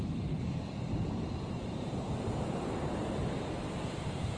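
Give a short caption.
Airbus A321's IAE V2500 turbofan engines running at taxi power as the airliner taxis close by.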